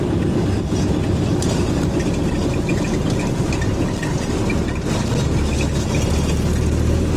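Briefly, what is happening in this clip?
Bus engine running with a steady low drone, heard from inside the moving bus.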